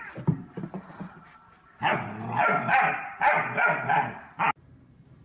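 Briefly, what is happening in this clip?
German Shepherd puppy barking at a cat in short, high-pitched barks: a few single barks, a short wavering cry.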